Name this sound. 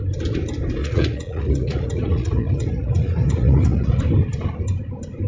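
turn signal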